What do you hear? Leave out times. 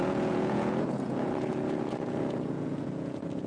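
Harley-Davidson touring motorcycle V-twin engines running at highway cruising speed, with wind rushing over the microphone.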